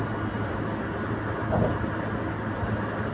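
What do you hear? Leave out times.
Steady tyre and engine noise heard from inside a car cruising on a highway.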